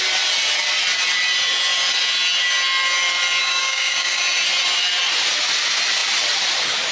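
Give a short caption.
Handheld electric angle grinder running at full speed as it cuts sheet material.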